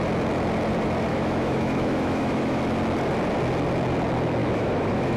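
Ducati Monster 900's air-cooled V-twin running at speed, heard through heavy wind rush on the camera microphone. The engine's pitch steps down a little about three seconds in.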